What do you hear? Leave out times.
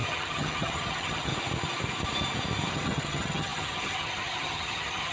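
Sawmill band saw running steadily, its blade ripping lengthwise through red meranti boards as they are fed through.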